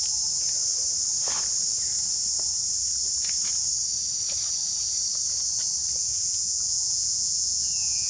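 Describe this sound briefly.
Loud, steady, high-pitched drone of an insect chorus, with faint bird chirps now and then and a few soft clicks.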